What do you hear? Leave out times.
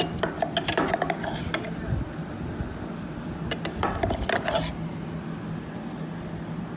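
A spatula scraping and tapping against a stainless-steel mixer-grinder jar and a ceramic bowl as thick mayonnaise is scraped out. The clatter comes in four short bursts of clicks and scrapes with pauses between.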